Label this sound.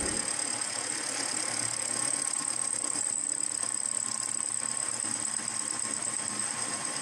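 lathe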